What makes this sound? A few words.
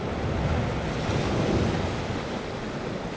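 ocean waves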